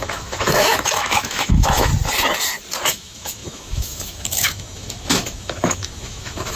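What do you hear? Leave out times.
Small plastic confetti, sequins and flakes being handled and sprinkled onto slime in a glass dish.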